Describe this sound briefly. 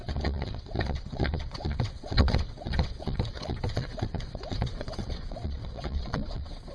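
Sandals knocking and clacking against a car's rubber-padded pedals as the pedals are pumped.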